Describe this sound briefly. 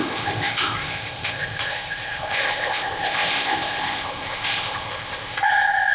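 Kitchen handling sounds: clinks and knocks of a metal teapot, kettle and tea glasses, with water poured from an electric kettle making a steady hiss.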